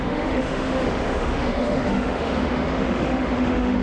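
Steady rumble of buses' diesel engines running in an enclosed bus station, with a constant low hum over a dense, even noise.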